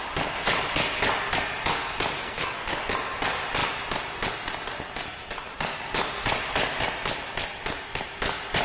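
Running footsteps on stairs, a fast string of sharp steps at about four a second, a little softer around the middle.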